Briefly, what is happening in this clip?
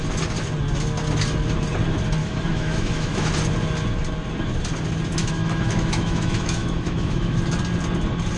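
Ford Fiesta V1600 rally car's 1.6-litre engine running hard, heard from inside the cabin, its pitch stepping up and down with gear changes, with stones from the gravel road clattering against the underbody.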